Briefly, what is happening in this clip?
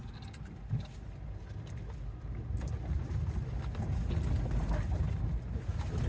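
Toyota Tundra pickup crawling down a rough dirt trail, heard from inside the cab: a steady low rumble of engine and tyres, with occasional knocks and rattles from the bumpy ground.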